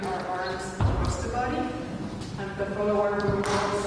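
A voice scatting the dance rhythm without clear words, over dance steps on a hardwood floor: a heavy foot thud about a second in and another sharp step shortly before the end.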